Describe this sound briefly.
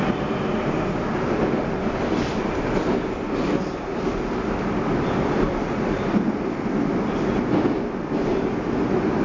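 Moscow Metro 81-740/741 'Rusich' articulated train running through a tunnel, heard from inside the car: a steady rumble of wheels on rails with scattered clicks.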